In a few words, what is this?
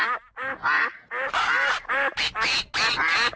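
duck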